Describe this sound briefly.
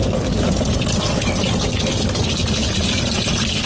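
Gel water beads pouring into a plastic tub.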